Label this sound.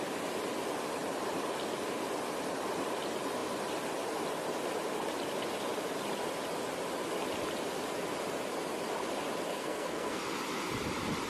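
waterfall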